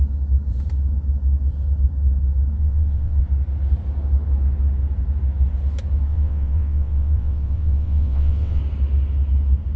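Steady low rumble inside a car's cabin, with a faint click about five and a half seconds in.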